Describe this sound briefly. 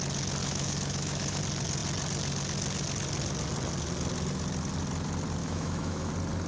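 Propeller aircraft's piston engine running steadily: a rushing propeller hiss over a low engine drone.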